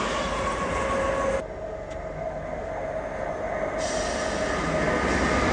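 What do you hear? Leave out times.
Electric multiple-unit trains on the line through the station.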